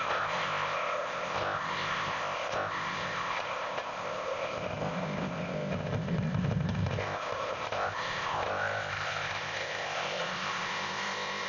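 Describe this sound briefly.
Honda TLM220R trial bike's two-stroke single-cylinder engine running on the stand, blipped repeatedly.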